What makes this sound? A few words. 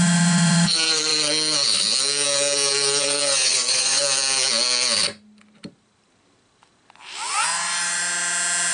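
rotary tool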